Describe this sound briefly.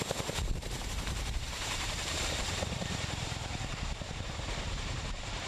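Boeing CH-47 Chinook twin-rotor helicopter flying overhead, its rotors beating with a steady high whine over them.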